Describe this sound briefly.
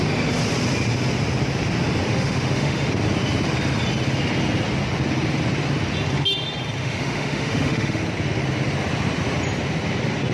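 Motor scooter engine and traffic noise while riding slowly through congested traffic, with a few short horn toots now and then.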